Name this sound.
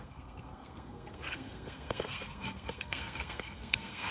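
cat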